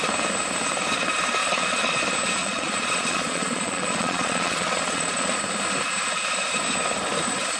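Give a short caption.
Aerospatiale SA341G Gazelle helicopter with its Astazou IIIA turboshaft running and rotors turning while it sits on the ground. It makes a steady, even whine with several high tones over a rushing rotor and engine noise.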